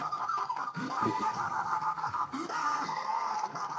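Prolonged laughter that runs unbroken through the whole stretch.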